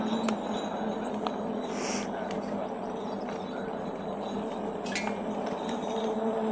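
Mooncool TK1 electric trike rolling over a rough trail: a steady low hum with tyre noise underneath, and scattered light clinks and rattles.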